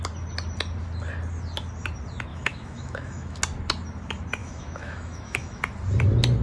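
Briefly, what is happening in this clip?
A person making wordless mouth sounds.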